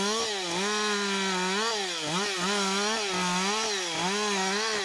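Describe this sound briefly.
Husqvarna 560 XP two-stroke chainsaw cutting through a fallen log at full throttle, its engine pitch wavering as the chain bites.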